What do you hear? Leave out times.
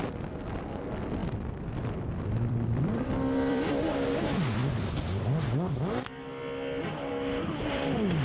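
Racing jet ski engine at high revs.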